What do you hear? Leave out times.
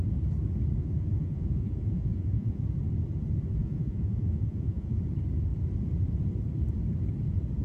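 Cabin noise of a jet airliner descending on approach with flaps extended: a steady low rumble of engines and airflow, heard from a window seat over the wing, with a faint thin steady tone above it.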